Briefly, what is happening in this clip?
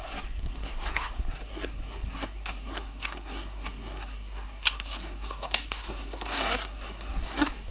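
Freezer frost being bitten and chewed: crisp, irregular crunching and crackling.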